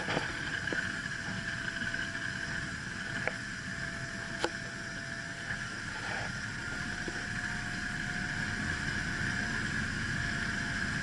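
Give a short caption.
Light aircraft's engine and propeller droning steadily through a glacier landing.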